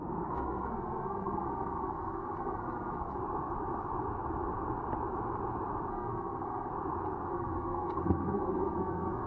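Steady, muffled underwater rushing noise picked up by a submerged camera in shallow reef water, with a few faint clicks scattered through it.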